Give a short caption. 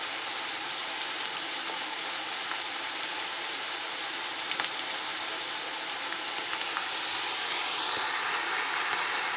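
Sliced onions, bay leaf and dried red chillies frying in hot mustard oil in a kadhai.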